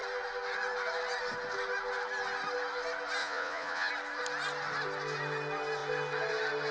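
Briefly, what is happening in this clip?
A large flock of snow geese honking together in a dense, unbroken chorus.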